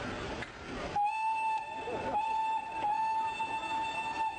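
Steam locomotive whistle blowing one long, steady note, starting about a second in and held with a couple of short breaks. Before it comes a noisy jumble of station and train sound.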